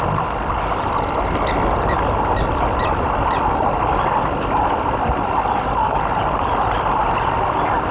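Steady outdoor bush ambience picked up by a webcam's microphone: an even background hiss, with faint bird calls between about one and a half and three and a half seconds in.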